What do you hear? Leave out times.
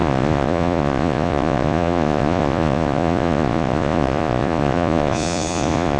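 JR ED76 electric locomotive heading a freight train, running its equipment in a loud, steady noise with a constant whine.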